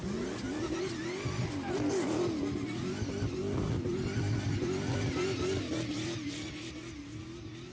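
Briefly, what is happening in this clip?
Drift car's engine revving hard, its pitch rising and falling over and over as the car slides, with tyre squeal and scrubbing.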